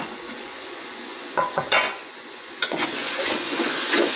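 A few sharp metal clinks from an aluminium pot lid and spoon, then from about three seconds in onion-and-tomato masala sizzling in the pot as a spoon stirs it.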